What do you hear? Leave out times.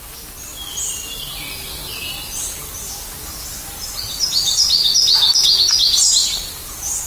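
Forest ambience fading in, with several birds calling.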